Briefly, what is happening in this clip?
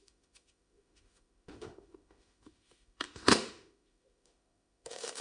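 Soft modelling clay pulled apart and torn by hand, making crinkly, crackling tearing sounds in irregular bursts with sharp clicks.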